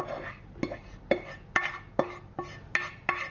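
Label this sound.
wooden spoon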